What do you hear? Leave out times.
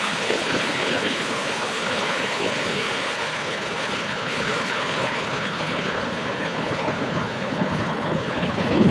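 Double-stack intermodal freight cars rolling past on the rails with a steady, dense rumble.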